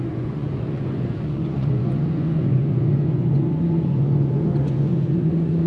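Triple Mercury Verado outboards running at high speed: a steady engine drone under rushing water and wind, getting louder about two seconds in.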